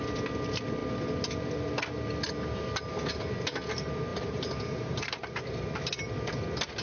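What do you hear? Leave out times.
Cabin noise of a Bombardier CRJ700 taxiing slowly after landing. A steady hum runs throughout with a few thin, steady whining tones from the rear-mounted engines, broken by frequent sharp clicks and knocks from inside the cabin.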